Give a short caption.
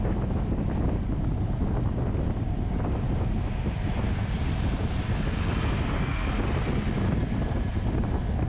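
Wind buffeting the microphone of a camera on a road bike moving at about 36–38 km/h, a loud, steady low rush.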